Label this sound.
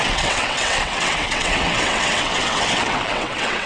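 skis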